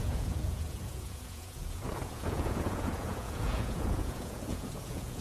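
Steady hiss of rain with low rumbles of thunder that swell about two seconds in and again near four seconds.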